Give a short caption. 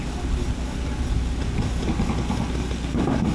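Paintball markers firing in rapid volleys.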